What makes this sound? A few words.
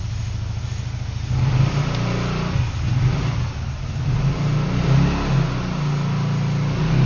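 engine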